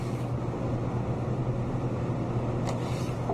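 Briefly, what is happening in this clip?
A butcher's knife scraping and tapping on a wooden butcher block, in short irregular strokes, over a steady low hum.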